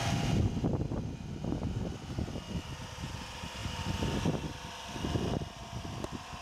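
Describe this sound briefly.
Honda Acty kei truck's small engine idling steadily, with wind rumbling on the microphone.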